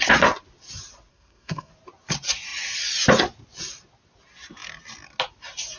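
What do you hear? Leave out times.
Pages of a book being turned one after another: paper rustling and sliding in several bursts, with a few light taps and clicks as the pages are handled.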